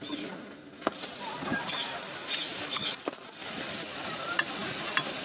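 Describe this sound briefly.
Light metallic clinks and knocks of a motorcycle's clutch cover being pressed back onto the engine case by hand.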